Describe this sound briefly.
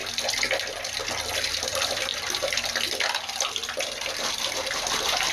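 Water running and splashing steadily as the plastic parts of a table fan are rinsed and washed by hand.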